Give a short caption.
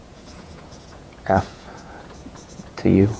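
Dry-erase marker writing on a whiteboard, faint strokes and scratches.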